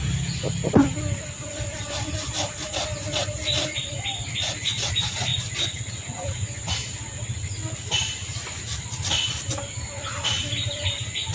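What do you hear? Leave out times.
Raw pork being cut by hand against an upright curved blade set in a wooden board.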